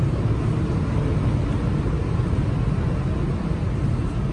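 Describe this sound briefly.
Steady street traffic noise, a low even rumble of passing vehicles.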